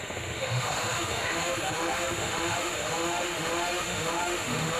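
A small engine running, its pitch rising and falling in quick repeated swells, about one and a half a second.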